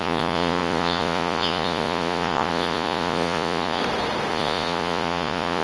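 Small birds chirping now and then over steady outdoor background noise, with a single sharp knock about two seconds in.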